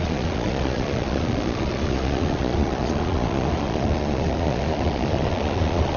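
Steady rush of a fast, churning river, with a few faint ticks over it.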